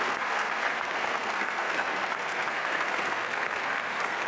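An audience applauding, many hands clapping together steadily.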